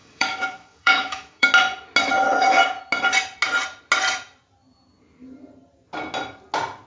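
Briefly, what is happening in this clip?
A metal spoon scraping cooked vegetables out of a frying pan and knocking against the pan and a stainless steel bowl, each stroke ringing briefly. There are about eight strokes in quick succession.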